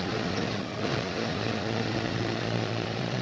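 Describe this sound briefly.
Bus engine and road noise heard from inside the driver's cab as the bus drives along.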